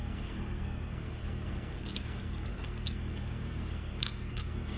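Small metallic clicks from a pocket watch and its chain being handled in the fingers: a few sharp clicks about two and three seconds in, and a louder one about four seconds in, over a steady low hum.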